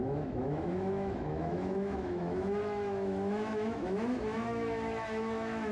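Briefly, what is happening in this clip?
Sport motorcycle engine revved hard and held at high revs, its pitch rising and falling over and over as the throttle is worked.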